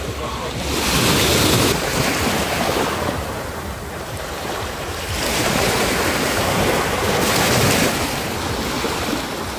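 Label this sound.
sea waves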